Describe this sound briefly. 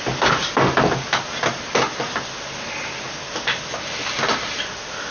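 Light scattered clicks and knocks of metal parts as a small IME watchmaker's lathe is handled and set in place on its stand.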